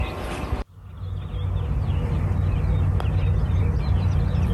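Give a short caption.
Birds chirping over a steady low wind rumble on the microphone.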